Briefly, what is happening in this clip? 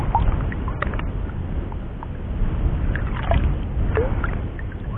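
Wind rumbling on the microphone over water lapping and sloshing around a wading angler, with scattered faint chirps and ticks.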